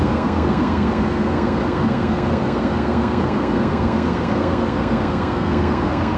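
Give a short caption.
Blower of a DPF flow-test table running steadily with a loud rushing hum, pulling air through a diesel particulate filter for a restriction test.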